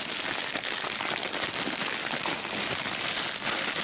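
Plastic shrink-wrap film being handled and pulled off an item, crinkling and crackling with many quick sharp crackles.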